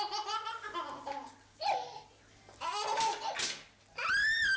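Baby laughing and squealing in short high-pitched bouts, ending in one long high squeal.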